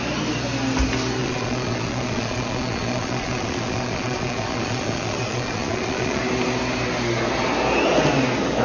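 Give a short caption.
Miele vacuum cleaner running steadily.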